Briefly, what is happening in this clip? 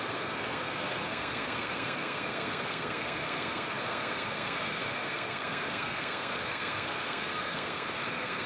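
Cloudburst debris flow: muddy water and rock pouring down a cliff face into a swollen river, a loud, steady rushing noise.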